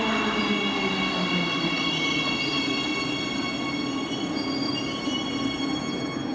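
Siemens Inspiro metro train pulling into the station and slowing to a stop. Its electric drive's whine falls in pitch as it slows, with a steady high-pitched squeal over it that fades out near the end.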